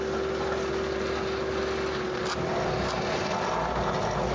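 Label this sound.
diesel engine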